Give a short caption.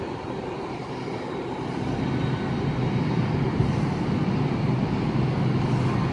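GWR Class 800 bi-mode train standing at the platform.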